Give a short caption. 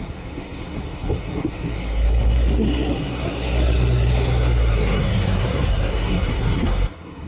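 Single-decker bus engine running with a low rumble as the bus pulls round and drives past close by, loudest as it passes.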